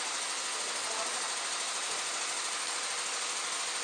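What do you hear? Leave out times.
Steady, loud mechanical rushing noise, like machinery running without a break.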